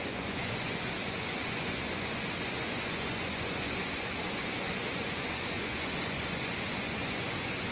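Loud, steady rush of a waterfall and the fast river below it.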